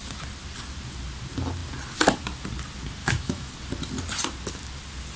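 Tarot cards being picked up and turned over on a tabletop: a few faint clicks and short scrapes of card on card, over a low room hum.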